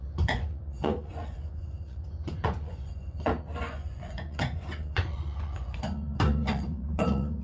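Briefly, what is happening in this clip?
Hand tools clinking and knocking on metal at the front fender and wheel well of a VW Beetle, in irregular sharp clicks.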